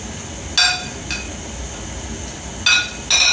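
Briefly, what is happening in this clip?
Metal spatula clinking and scraping on a plate as sliced cabbage, carrot and green beans are pushed off it into a cooking pot: about six sharp, irregular clinks.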